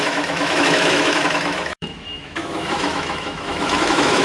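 Sewing machine driven by an electric motor and run from a foot pedal, stitching at speed with a steady, fast running noise. It cuts off abruptly for a moment about two seconds in, then runs on, a little louder near the end.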